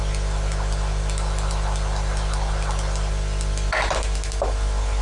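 A few sharp clicks of small hand tools at the repair bench, bunched together about four seconds in, with faint scattered ticks, over a steady electrical hum.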